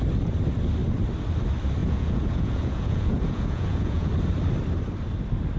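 Wind buffeting the microphone of a car-mounted action camera while driving, a loud, steady low rumble mixed with road noise.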